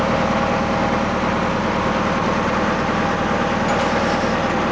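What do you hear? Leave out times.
Tractor diesel engine running steadily with a steady whine over it, powering a Foster D2 backhoe.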